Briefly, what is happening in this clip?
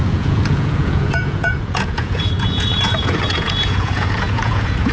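Steady low rumble of passing street traffic, with scattered sharp clinks of a metal ladle against a steel pot of milk and ice.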